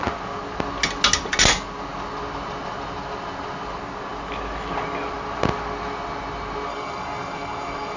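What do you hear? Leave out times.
Steady hum of a small bench fan running, with a few sharp clicks and taps of hand tools on the workbench.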